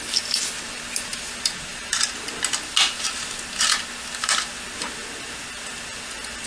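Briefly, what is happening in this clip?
Hands handling wires and a plastic-mounted circuit board: scattered small clicks and rustles, with a few sharper clicks standing out.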